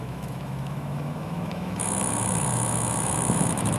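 A Porsche Panamera approaches with a low engine hum. About halfway in, a high-pitched steady buzz starts from the Sony A9 III firing a 120-frames-per-second continuous burst, and near the end it breaks into rapid pulses, about ten a second.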